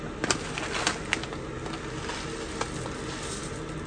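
Foil-lined snack-style pouch crinkling as dried wakame seaweed is shaken out into a ceramic bowl, with a few sharp crackles in the first second and a half and one more near the end. A steady hiss runs underneath.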